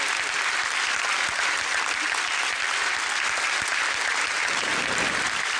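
Studio audience applauding steadily: many hands clapping at once.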